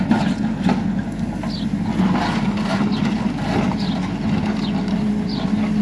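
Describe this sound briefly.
Hidromek backhoe loader's diesel engine running steadily under hydraulic load while the backhoe digs a trench, with scattered knocks and clatters of the bucket and stones in the soil.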